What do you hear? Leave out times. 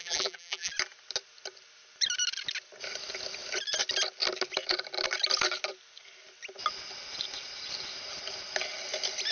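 Kitchen faucet water spraying and pouring into a stainless steel sink and mixing bowl as dishes are washed, with sharp knocks of metal bowls and utensils against the sink. The water breaks off briefly a few times.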